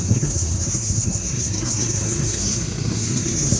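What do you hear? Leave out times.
Birds chirping repeatedly in short high calls.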